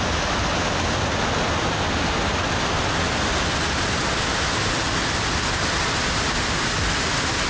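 Mountain waterfall close by: a steady, dense rush of falling water that cuts off suddenly near the end.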